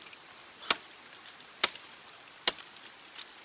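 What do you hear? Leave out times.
A heavy curved blade chopping into a green tree branch.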